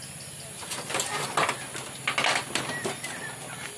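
Irregular knocks and rustles, the handling noise of a phone carried by hand while walking, loudest in a cluster between about one and three and a half seconds in, with a few short, faint bird chirps.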